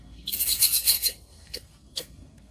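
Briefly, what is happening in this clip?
Macaque mother and baby moving: short clusters of sharp rustling and scraping clicks.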